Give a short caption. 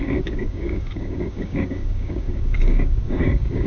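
A rock tumbler barrel's lid being pressed and worked down onto the barrel by hand, giving irregular squeaks, creaks and scrapes with a few small clicks, over a low steady hum.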